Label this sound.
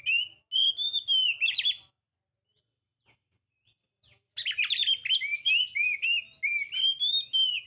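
magpie-robin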